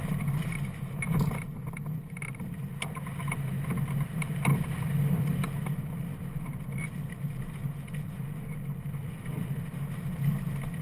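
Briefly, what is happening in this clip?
Wind rushing over a glider-mounted camera microphone in hang glider flight: a steady low rumble of airflow, with a couple of brief knocks.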